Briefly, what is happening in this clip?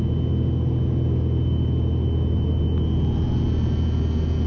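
Single-engine Mooney's piston engine and propeller droning steadily inside the cockpit, holding a constant power setting in the traffic pattern.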